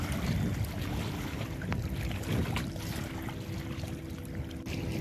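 Wind rumbling on the microphone over choppy river water lapping at the bank.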